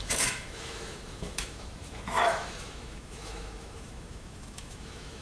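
Hands handling things on a workbench: a few brief soft rustles and a light click, with quiet between them.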